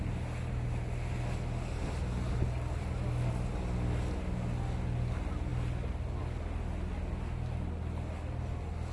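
Open canal tour boat's motor running with a steady low hum, under the wash of water along the hull and wind on the microphone.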